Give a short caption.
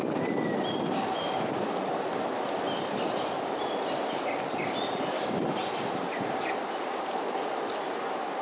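Outdoor ambience.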